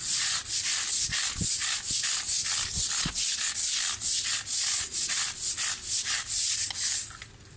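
Stiff long-handled floor brush scrubbing a wet, soapy textured tile floor in quick back-and-forth strokes, about three a second. The scrubbing stops near the end.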